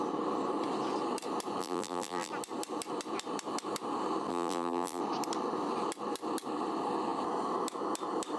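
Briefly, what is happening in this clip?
Hand hammer forging hot 5160 leaf-spring steel on a railroad-track anvil.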